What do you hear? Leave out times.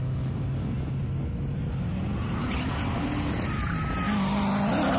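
Drift car's engine revving up and down hard as it slides around the curve.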